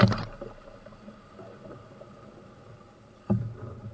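Paddle strokes from a small paddled boat on a creek: a loud splash and knock at the start, and a smaller one near the end.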